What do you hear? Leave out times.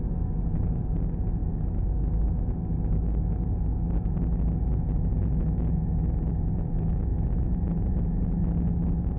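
Airbus A320 jet engines under takeoff power during the takeoff roll, heard from inside the cabin over the wing: a steady deep rumble from the engines and runway, with a few steady whining tones riding over it.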